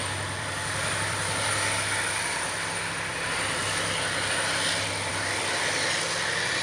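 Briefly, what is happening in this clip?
Diesel-electric locomotive propelling a train of SA passenger carriages out of the platform.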